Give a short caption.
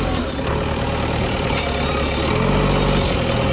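JCB 3DX backhoe loader's diesel engine running while the loader works.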